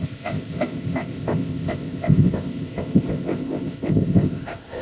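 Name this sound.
chicken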